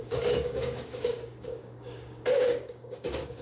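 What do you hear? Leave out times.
Handheld drum auger (plumber's snake) turned and fed through the tub's overflow into the drain.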